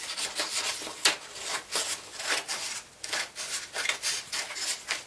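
Scissors cutting through white construction paper in a run of quick, uneven snips, with the sheet rustling as it is handled.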